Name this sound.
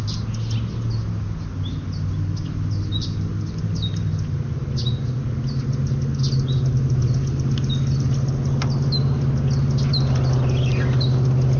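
engine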